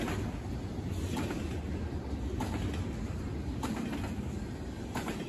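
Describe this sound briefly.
Double-stack intermodal freight cars rolling past on jointed rail: a steady heavy rumble with repeated sharp clickety-clack as the wheel sets strike the rail joints.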